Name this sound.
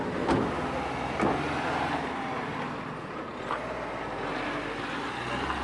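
van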